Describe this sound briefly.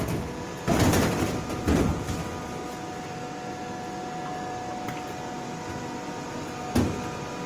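A steady machine hum with a few knocks and thuds as blocks of ice are handled.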